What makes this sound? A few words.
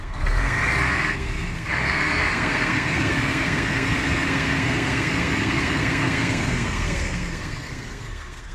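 truck engine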